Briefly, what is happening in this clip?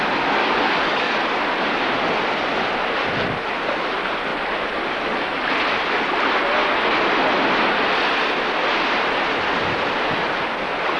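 Wind blowing across the microphone over the steady rush of surf on a beach, with a few low buffets from gusts.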